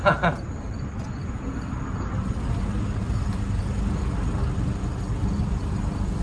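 A brief shout just after the start, over a steady low rumble, then two sharp knocks about half a second apart near the end.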